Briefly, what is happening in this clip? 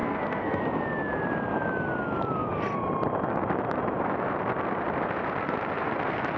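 RC model plane's motor and propeller heard from a camera on the fuselage, over a constant rush of wind.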